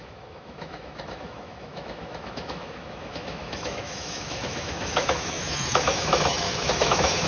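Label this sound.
train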